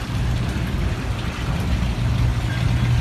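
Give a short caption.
Steady low hum of running machinery under a constant hiss.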